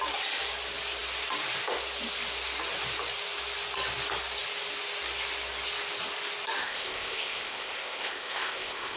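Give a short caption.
Chopped pork sisig sizzling in a stainless steel wok on a portable gas stove while a wooden spatula and a metal spoon stir and scrape through it, with a few sharp clinks of the utensils against the pan.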